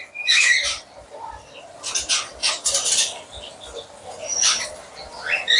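Oriental magpie-robins chirping in short high calls, once just after the start and again near the end, over rustling and a few sharp clicks of the cage and its cover being handled.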